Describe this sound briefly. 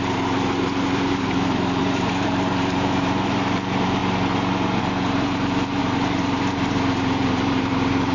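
Small single-cylinder lawnmower engine running steadily on straight ethanol, holding an even pitch.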